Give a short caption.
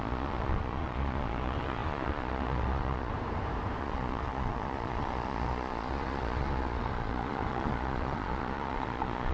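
Road traffic on a multi-lane city street, heard from a bicycle riding alongside: a steady rush of cars with a low rumble.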